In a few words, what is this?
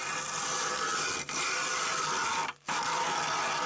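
ice auger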